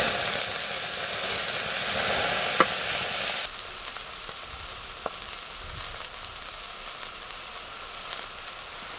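New York strip steaks sizzling in a hot pan over a wood-fired Firebox stove, a steady frying hiss with a couple of sharp ticks. The sizzle drops noticeably about three and a half seconds in.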